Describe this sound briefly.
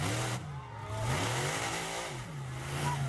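Monster truck engine running steadily.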